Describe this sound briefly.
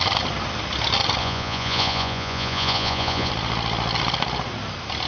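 1979 Ford F250's 351M V8 running rough on a newly installed carburetor, chugging just enough to keep it alive.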